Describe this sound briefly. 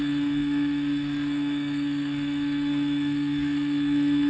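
Electric motor and pusher propeller of an EasyStar 2 RC plane in flight, heard from a camera on board: a steady whine over wind noise.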